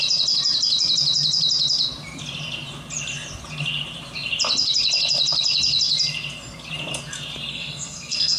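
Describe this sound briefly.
Wild songbirds at a winter feeder, heard from a television's soundtrack.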